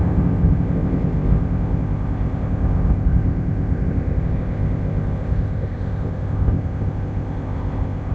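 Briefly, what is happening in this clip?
Sinnis RSX 125 motorcycle's single-cylinder engine running at a steady cruise, its pitch shifting a little now and then with the throttle.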